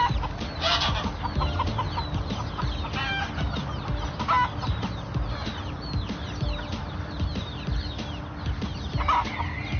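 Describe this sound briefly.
Domestic chickens clucking in short notes.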